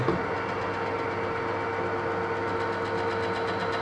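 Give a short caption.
Metal lathe starting up.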